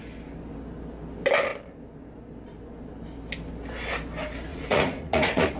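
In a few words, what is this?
dishes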